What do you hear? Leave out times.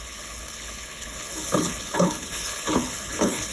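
Sliced red onions sizzling in hot oil in a stainless steel pot, with a metal spoon clicking and scraping against the pot again and again as they are stirred in.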